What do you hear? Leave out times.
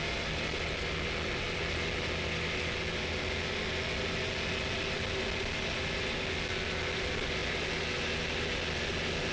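Can-Am Maverick X3 side-by-side's turbocharged three-cylinder engine running at a steady cruise, with tyre noise from the gravel road.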